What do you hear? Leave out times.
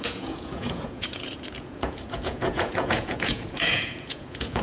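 Pizza cutter wheel rolling and scraping across a metal pizza pan as it slices through a crispy chicken-crust pizza.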